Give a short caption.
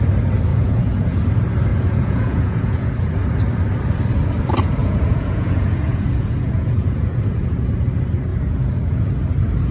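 A motor vehicle passing.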